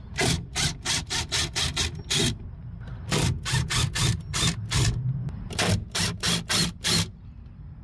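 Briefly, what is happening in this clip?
Cordless RIDGID driver backing screws out of a wooden door post in short trigger pulses.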